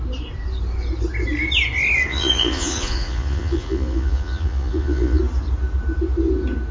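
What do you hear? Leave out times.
Small wild songbirds chirping in repeated short flurries, over a steady low wind rumble on the microphone.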